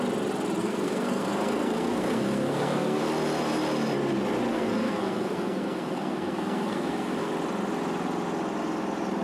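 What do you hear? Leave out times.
Motorcycle engine fitted to a small tractor, running as the tractor is driven, its engine speed rising and falling several times.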